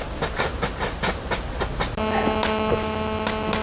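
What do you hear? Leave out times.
Wood fire crackling and popping with sharp snaps under an iron bread griddle.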